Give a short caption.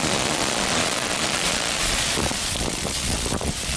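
Sea surf breaking and foaming up a sandy beach, with wind buffeting the microphone.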